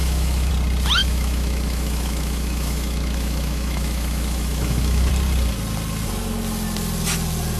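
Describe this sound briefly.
Steady low engine drone like a heavy machine idling, shifting in pitch a few times.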